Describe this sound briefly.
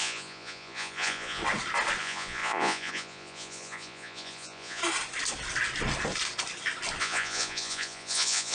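Trading cards and their packaging being handled: faint scattered clicks and taps.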